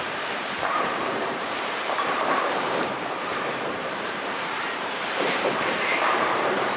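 Busy bowling centre din: bowling balls rolling down many lanes and pins clattering, a continuous rumble with sharper knocks now and then.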